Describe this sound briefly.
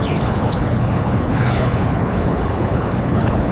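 Outdoor ambience: a steady low mechanical hum with scattered short bird chirps.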